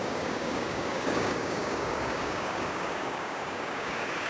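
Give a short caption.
Steady rush of sea waves breaking and washing ashore, with wind on the microphone.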